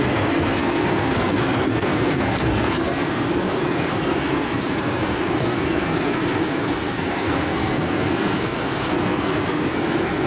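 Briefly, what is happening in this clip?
Steady hiss of light rain.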